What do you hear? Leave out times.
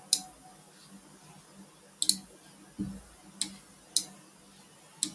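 Computer mouse clicking.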